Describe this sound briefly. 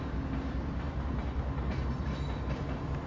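Freight train of covered hopper cars rolling past close by: a steady low rumble with wheels clacking over the rail joints. Sharper metallic clatter comes now and then.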